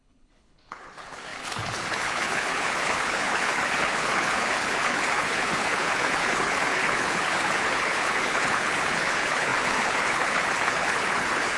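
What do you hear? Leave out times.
Concert hall audience applauding steadily after a brief hush.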